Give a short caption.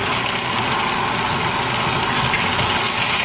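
Carrots and red bell pepper sizzling in sauce in a wok.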